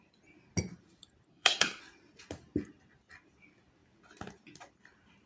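Plastic bottle of aloe vera gel squeezed out over a ceramic bowl: about six short clicks and knocks of the bottle and spoon against the dish, the loudest about one and a half seconds in.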